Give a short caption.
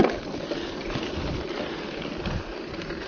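Mountain bike descending a dirt trail: tyres rolling and the bike rattling over the rough ground.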